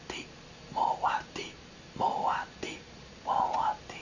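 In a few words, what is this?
whisper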